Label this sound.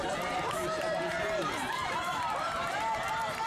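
crowd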